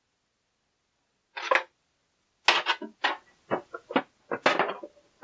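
A second and a half of silence, then a string of short, uneven scrapes, knocks and rustles: an HDMI cable being handled and fed behind a PC case.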